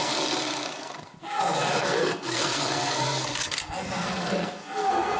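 A big cat growling in a run of harsh, rasping calls, about five of them with short breaks between.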